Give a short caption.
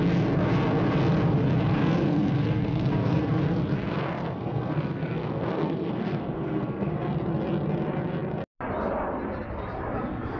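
F-16 fighter jet flying overhead.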